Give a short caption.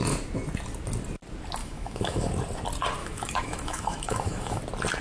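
French bulldog licking and chewing a small treat held in a hand: a run of short wet smacks and licks.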